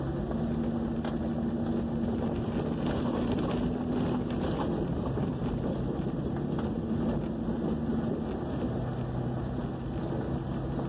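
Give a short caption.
Truck engine running, heard from inside the cabin while driving a rough dirt trail, its pitch rising and falling with the throttle, with rattles and knocks from the body over bumps.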